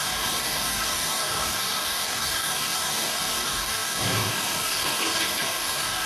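Niigata SPN 40 CNC horizontal machining centre running, its spindle carrying a twist drill at the workpiece: a steady hiss with a few steady whining tones over it. A low thump comes about three and a half seconds in, and a few short clicks follow a second later.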